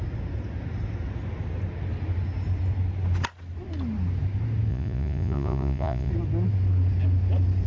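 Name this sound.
softball bat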